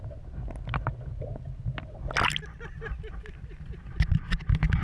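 Water sloshing and gurgling around an underwater camera, with scattered clicks, a loud splash about two and a half seconds in, and a dense run of splashes and knocks near the end.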